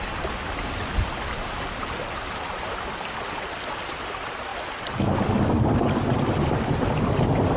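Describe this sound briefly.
Heavy rain falling steadily.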